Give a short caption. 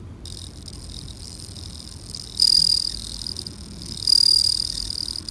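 Japanese bell cricket (suzumushi) male singing by rubbing its raised wings.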